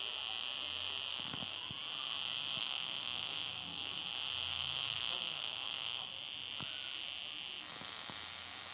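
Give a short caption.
Small 3.7-volt Tesla coil driven by a single 3055 transistor, running with its sparks arcing to a scissor blade and a fingertip.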